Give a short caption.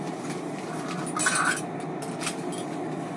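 Small metal parts and tools being handled on a workbench: irregular light metallic clicks and clinks, a few ringing briefly, over a steady low hum.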